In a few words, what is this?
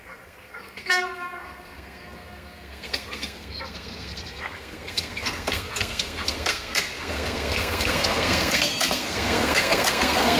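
diesel railcar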